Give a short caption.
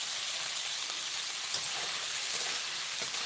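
Small whole fish frying in hot oil in a wok: a steady sizzle, with the scrapes and clicks of a spatula stirring and turning them.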